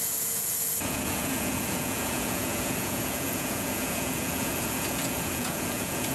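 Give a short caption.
Steady interior noise of a C-17 Globemaster III on the ground. A hiss with a steady hum fills the cargo bay.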